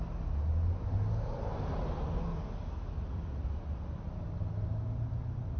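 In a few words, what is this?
engine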